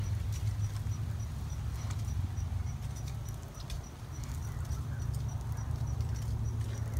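Basset hound rummaging under a shrub: faint rustling and crackling clicks over a steady low rumble of wind on the phone's microphone. A faint high chirp pulses about four times a second.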